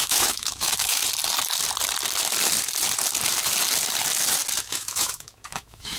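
Thin clear plastic wrapping crinkling and rustling as it is handled and pulled off a packaged wrist rest; the rustle dies down about five seconds in.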